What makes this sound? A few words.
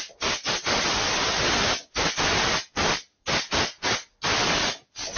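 air blow gun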